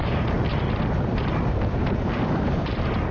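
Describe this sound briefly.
Heavy wind buffeting the microphone of a camera carried on a moving bicycle, a steady loud rumble with frequent short ticks and knocks mixed in.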